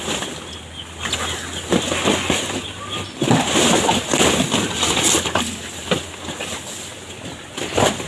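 Rustling and scattered snapping clicks of cut leaves and stalks being gathered and handled, busiest around three and a half to five and a half seconds in.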